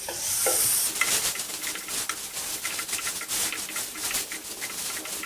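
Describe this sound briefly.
Chopped tomatoes and green peas sizzling in butter in a kadai while a wooden spatula stirs and scrapes them.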